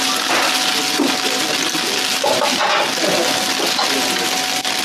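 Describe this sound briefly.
Egg fried rice sizzling in a wok over a gas burner, with a metal ladle scraping and clacking against the wok as the rice is stirred.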